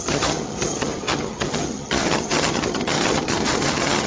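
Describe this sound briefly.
Fireworks going off.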